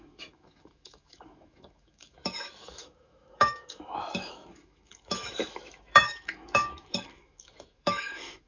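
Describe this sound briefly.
Metal forks and spoons clinking and scraping on ceramic plates while noodles are twirled and eaten, with slurping of noodles between.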